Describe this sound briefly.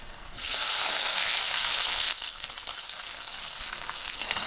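Food frying in hot oil in a metal kadai.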